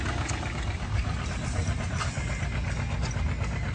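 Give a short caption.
An engine idling steadily, a regular low pulsing beat.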